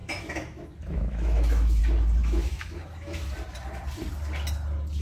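Close chewing and mouth noises of a man eating rice and fried tempe, with a few light clicks of a metal spoon against a ceramic plate. A low rumble sets in about a second in and fades out about a second and a half later.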